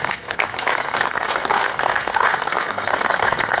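Audience applauding: many people clapping at once in a dense, steady patter.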